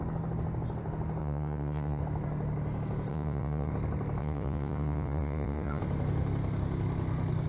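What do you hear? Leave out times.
Supermodified race car's engine idling with a steady, choppy beat.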